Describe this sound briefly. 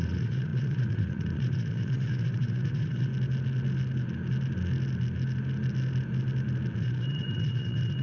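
Steady loud rumble of airflow and engine noise inside a Learjet 35A cockpit on final approach.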